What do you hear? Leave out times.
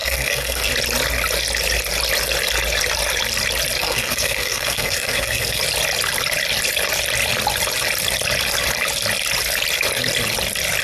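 Shallow mountain stream flowing over stones, a steady splashing burble of running water.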